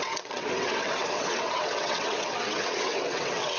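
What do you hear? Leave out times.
Two Beyblade Burst tops spinning in a clear plastic stadium, a steady whirring hiss of their tips on the stadium floor.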